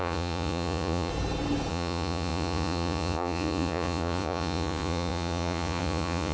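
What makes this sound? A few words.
frying oil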